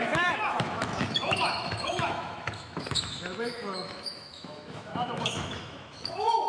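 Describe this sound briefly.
A basketball being dribbled and bouncing on a hardwood gym floor, mixed with players calling out. Everything echoes in the large gym.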